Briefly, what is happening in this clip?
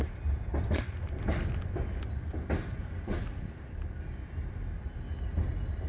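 Passenger train rolling slowly across a bridge: a steady low rumble with irregular clicks and clanks from the wheels and cars.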